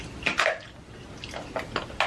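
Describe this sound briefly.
Eating sounds of a seafood boil: lobster claw shells cracked open with a metal tool, giving a scatter of sharp clicks and cracks.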